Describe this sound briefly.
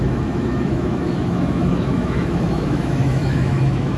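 NJ Transit Arrow III electric multiple unit moving slowly past the platform as it departs: a steady low hum from its traction motors over the rumble of its wheels on the rails.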